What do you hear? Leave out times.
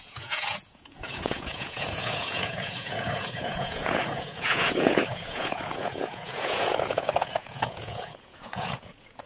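A hand-cranked ice auger drilling a hole in river ice: the blades keep up a steady rasping scrape as they shave the ice.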